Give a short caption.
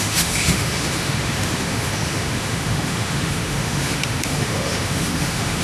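Steady low outdoor background noise.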